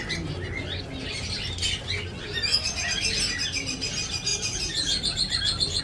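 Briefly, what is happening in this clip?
A flock of caged zebra finches chirping and calling, many short high notes overlapping.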